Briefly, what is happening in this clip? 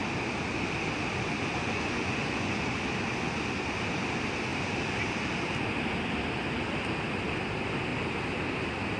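Niagara Falls' water plunging into the gorge: a steady, unbroken rushing noise of falling water and spray.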